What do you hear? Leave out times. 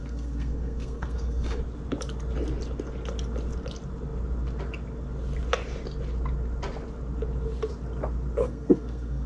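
A person sipping soda through a straw: short sucking slurps, swallows and small wet mouth clicks, scattered and uneven, over a steady low hum.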